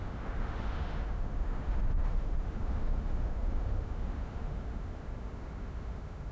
Abbotsbury, Dorset, UK - windy day outside St Catherine Chapel